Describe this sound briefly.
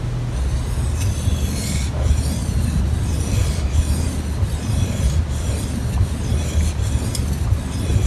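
ESEE-3 knife blade being polished on a wet Suehiro Debado waterstone.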